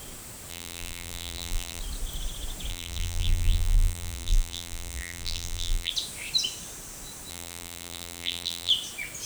Soundscapes > Nature
Bird Chiffchaff ZipZalp Cevennes
The bird Chiffchaff (nearly solo) in the Cevvennes.
binaural-stereo, birdsong, Chiffchaff, field-recording